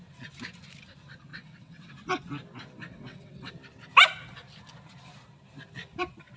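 Two dogs playfighting, making short sharp yips and snapping sounds, with one loud yip about halfway through.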